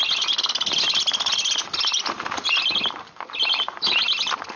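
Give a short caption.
A flock of budgerigars chattering as they feed together.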